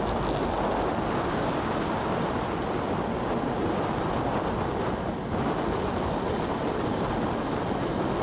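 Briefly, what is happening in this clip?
Steady wind noise buffeting an action camera's microphone on a bicycle riding downhill at speed.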